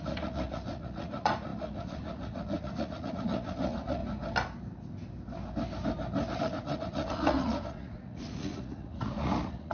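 Continuous rasping and rubbing from food being worked by hand at a kitchen counter, with a few sharp knocks.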